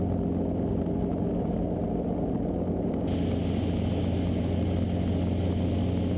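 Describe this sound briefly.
Light helicopter's engine and main rotor running steadily, heard from inside the small bubble cabin as a loud, constant low hum.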